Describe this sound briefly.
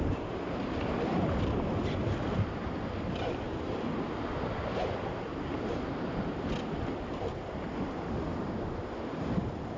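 Rushing whitewater of a river rapid around an oar raft, with wind noise on the microphone.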